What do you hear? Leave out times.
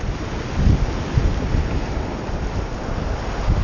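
Sea surf breaking over rocks and churning white water around a kayak, with wind buffeting the camera microphone.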